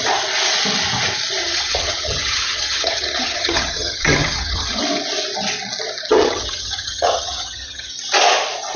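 Sliced beef and green bell peppers sizzling in sauce in a wok while a wooden spatula stirs and tosses them, with a few sharp knocks and scrapes of the spatula against the pan.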